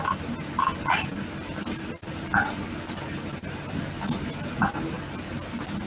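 A few quiet, sharp computer mouse clicks, several heard as quick double ticks, with fainter small ticks between them.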